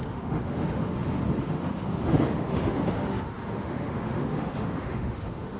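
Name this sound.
wind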